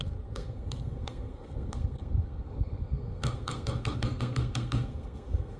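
Typing on a computer keyboard: a few scattered key presses, then a fast run of about a dozen keystrokes starting about three and a half seconds in.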